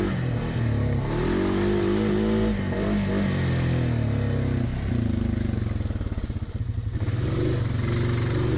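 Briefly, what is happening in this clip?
Honda Foreman 500 ATV's single-cylinder engine revving up and down as it is driven through mud, its pitch rising and falling repeatedly.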